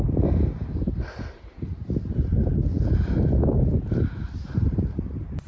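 Wind buffeting the microphone in gusts: a low rumble that swells and dips.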